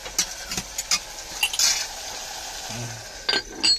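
A metal spoon scrapes and clinks against a small metal cooking pot as vegetable curry is stirred, over a faint steady sizzle. Near the end, the pot's metal lid clacks down; this is the loudest sound.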